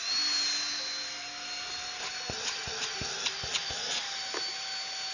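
Motor of an LG CordZero A9 cordless stick vacuum's handheld unit, running without hose or head. It spins up at the start, holds a steady high whine over a rush of air, and winds down just before the end, with a few faint clicks in the middle. It is not very loud.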